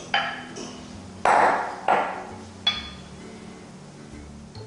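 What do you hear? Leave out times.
Wooden spoon knocking and scraping against glass bowls as cubed butter is tipped from a small glass bowl into a larger one, with glass bowls set down on the stone worktop. It is a string of clinks and knocks.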